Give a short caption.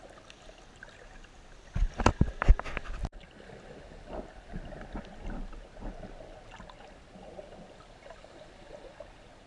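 Muffled water sloshing and gurgling heard through an underwater camera's housing, rising and falling in swells with soft thuds.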